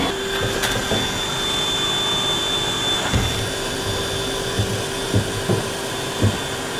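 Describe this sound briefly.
Vacuum cleaner running with a steady whine while its hose sucks dust and lint out of the back of a tumble dryer.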